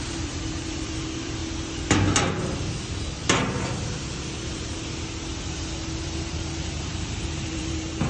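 Old car hood hinge being handled and flexed: sharp metal clanks, two in quick succession a little past one and a half seconds in, one more about a second later, and the loudest near the end, over a steady background hum.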